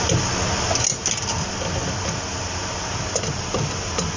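Scattered light clicks and taps of handling, the loudest a quick cluster about a second in and a few single ticks later, over a steady faint hiss.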